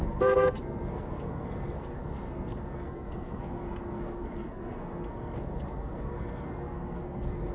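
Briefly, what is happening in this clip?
Steady engine and road noise of a semi-truck driving at highway speed, heard from inside the cab.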